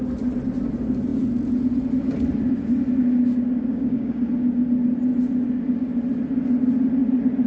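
Metro train with a loud, steady electrical hum at one even pitch over a low rumble that eases a few seconds in.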